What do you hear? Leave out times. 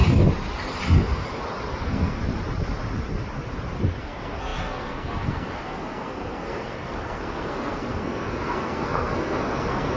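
Atlantic waves breaking and washing over rocky volcanic shoreline, heard as a steady rush of surf.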